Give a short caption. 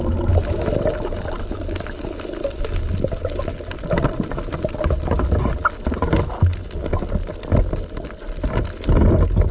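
Underwater sound picked up by a diver's camera: water moving and gurgling over a low rumble, with frequent small irregular clicks and knocks.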